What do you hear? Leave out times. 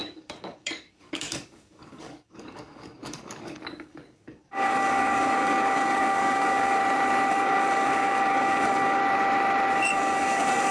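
Metal clinks and knocks as a steel bar is set and tightened in a lathe's three-jaw chuck.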